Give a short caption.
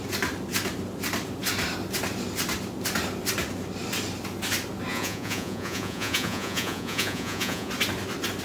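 Bare feet tapping on a yoga mat during fast cross-body mountain climbers.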